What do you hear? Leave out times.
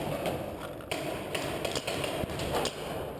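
Paintball markers firing.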